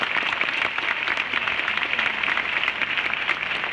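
Stadium crowd applauding: a dense, steady patter of many hands clapping.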